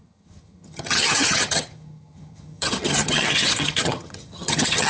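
Plastic embroidery machine being shifted in its styrofoam packing: scraping and rustling with small clicks and rattles. It comes in two spells, a short one about a second in and a longer one from about three seconds in.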